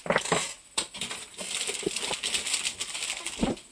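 Crinkling and rustling of plastic snack wrappers being handled, with a few sharp knocks and clicks in the first second and another near the end.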